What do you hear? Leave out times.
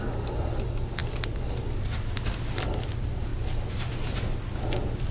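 Soft rustling and scattered faint clicks of hands and an elbow working deep tissue on a patient's neck, skin and clothing shifting on the treatment table, over a steady low hum.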